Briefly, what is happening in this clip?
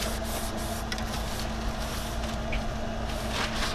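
A cloth or paper towel wiping and rubbing over a car's bare metal floor pan, in short hissing strokes, over a steady low hum.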